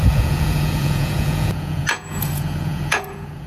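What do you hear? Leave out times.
Tracked excavator's diesel engine running steadily.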